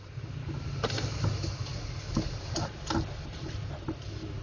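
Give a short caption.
Scattered small clicks and knocks of a plastic laser-printer drum unit being handled and worked on with a screwdriver.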